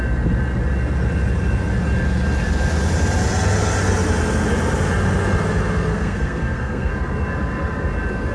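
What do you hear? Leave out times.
A CN business train's passenger cars rolling past at a level crossing. There is a steady rumble of wheels on rail.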